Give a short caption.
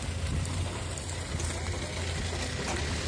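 Komatsu PC210-10 hydraulic excavator's diesel engine running under work, with a steady low hum.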